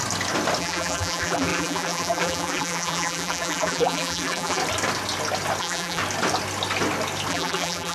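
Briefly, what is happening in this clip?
Aquarium water bubbling and splashing steadily, with many small irregular pops and splashes, over a low hum that drops out now and then.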